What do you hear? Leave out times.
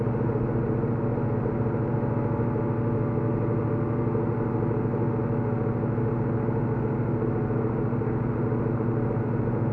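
Steady mechanical hum at one unchanging pitch, running without a break.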